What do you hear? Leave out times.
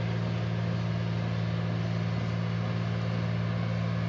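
Heavy equipment's diesel engine running at a steady speed: a constant low drone that holds the same pitch and level throughout.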